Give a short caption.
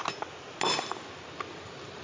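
A cleaver knocking against a giant sea snail's shell, chipping it open piece by piece.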